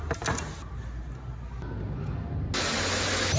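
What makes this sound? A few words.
drill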